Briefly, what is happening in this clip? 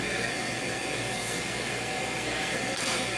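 Steady machine hum of air-conditioning and kitchen cooling equipment.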